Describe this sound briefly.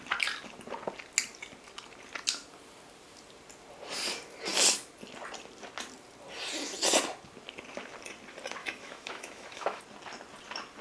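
Close-miked chewing and biting as beef is gnawed off a large boiled rib bone: many small wet mouth clicks and smacks.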